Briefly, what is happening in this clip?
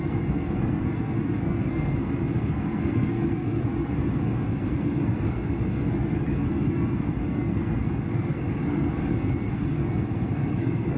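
Cabin noise inside a Boeing 737-800 on approach to land, heard from a window seat over the wing: its CFM56-7B engine and the airflow make a steady low rumble.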